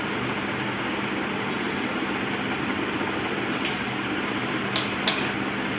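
Steady whooshing room noise like a running fan, with a constant low hum. A few sharp clicks about three and a half and four and a half seconds in, from tools and multimeter probes handled on the workbench.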